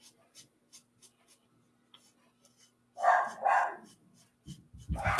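A dog barks twice in quick succession about three seconds in, then a louder burst with a deep thump near the end. Faint strokes of a marker on card tick underneath.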